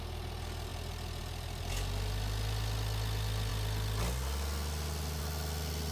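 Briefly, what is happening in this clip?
International Harvester 826 tractor engine running just after a cold start. Its pitch shifts several times as the engine speed changes.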